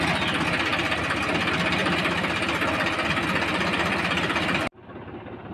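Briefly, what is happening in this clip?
Tractor diesel engine running steadily.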